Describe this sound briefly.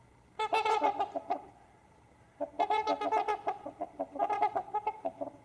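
Trumpeter swans calling as a group: repeated honks in bouts separated by short pauses.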